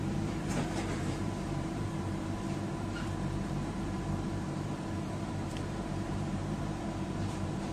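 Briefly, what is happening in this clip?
Water sounds over a steady hum: chicken soup bubbling in a stainless steel pot.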